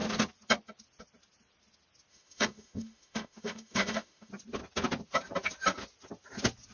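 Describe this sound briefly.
Irregular clicks, taps and light scrapes of metal parts being handled and fitted together as the oil cooler with its new gaskets is put in place on a Mercedes OM642 3.0 V6 diesel engine.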